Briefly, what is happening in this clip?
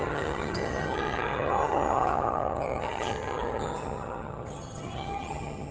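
Badminton rally.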